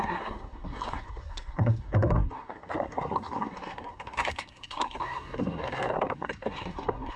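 Kayak paddle strokes splashing and dripping in calm water, in an irregular rhythm, with a heavy low thump about two seconds in.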